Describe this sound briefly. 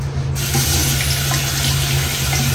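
Water running from a sink tap.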